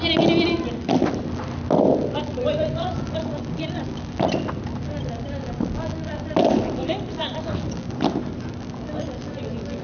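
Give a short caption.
Padel ball struck back and forth with padel rackets in a long rally.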